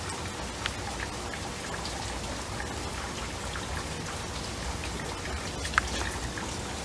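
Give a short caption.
Air bubbles from a pump rising and breaking in the water column of a homemade bubble tube lamp: a steady bubbling patter over a steady low hum.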